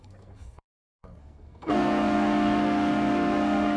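Vehicle horn blown in one long, steady blast of nearly three seconds, a chord of several notes, starting about two seconds in after low road noise: a warning blast at a car cutting in close.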